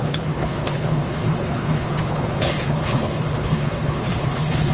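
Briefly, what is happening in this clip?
Ginger slices sizzling in a little oil in a nonstick frying pan, stirred with a wooden spatula that taps and scrapes against the pan now and then, over a steady low hum.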